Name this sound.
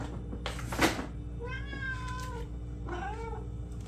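cat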